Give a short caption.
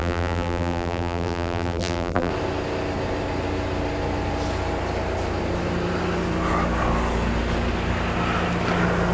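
Steady low mechanical hum of workshop room tone.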